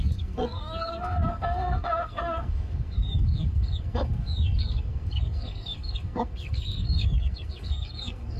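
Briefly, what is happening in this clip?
A flock of chickens calling while they feed.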